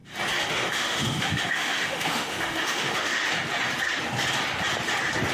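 Hailstones and heavy rain pelting down: a dense, steady clatter of many small hits that starts suddenly about half a second in.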